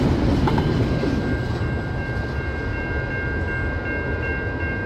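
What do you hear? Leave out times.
Container wagons of a freight train rumbling and clattering over a level crossing.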